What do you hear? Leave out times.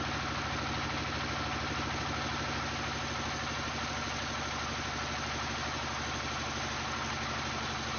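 Band sawmill running, its blade ripping steadily through a log lengthwise. The machine's drive hums under an even cutting hiss.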